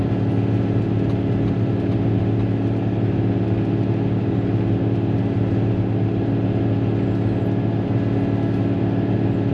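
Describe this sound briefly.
Caterpillar motor grader's diesel engine running at a steady, unchanging pitch, heard from inside the cab.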